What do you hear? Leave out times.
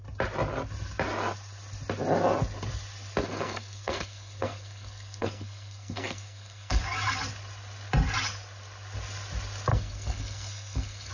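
Chopped onion and carrot frying in oil in a pan, sizzling, while a spatula stirs and knocks against the pan.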